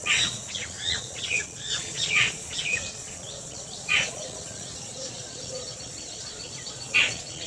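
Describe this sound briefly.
Birds chirping on and off, some calls in quick trills, over a steady high-pitched insect drone. A few short sharp clicks stand out among the calls.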